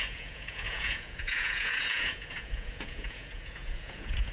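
Metal gear on a boat deck clinking and rattling in a few short bursts, the loudest right at the start and around two seconds in. Wind buffets the microphone near the end.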